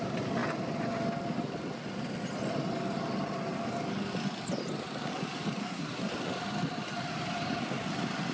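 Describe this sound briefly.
Go-kart engines running steadily under way, heard from inside a moving kart: a constant small-engine drone that holds nearly the same pitch throughout.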